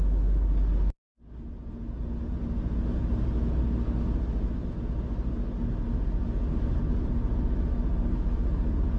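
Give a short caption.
A car being driven on a highway.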